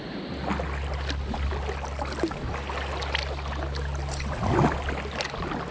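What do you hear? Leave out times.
Water rushing steadily over a small weir.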